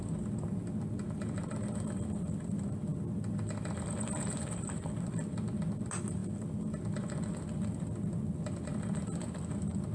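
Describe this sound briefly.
Small model horizontal mill steam engine running slowly as it winds down, giving a faint, rapid clicking from its piston and valve gear.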